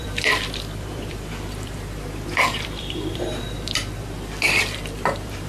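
A few short, soft clinks and scrapes of a spoon against a nonstick pan and a ceramic plate as cooked macaroni is served. They come about once a second over a faint steady low hum.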